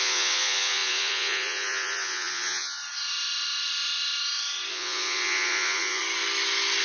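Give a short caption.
Braun Silk-épil 9 Flex epilator running with its gentle cap fitted, drawn over the skin of a leg: a steady motor hum under a high, hissy buzz.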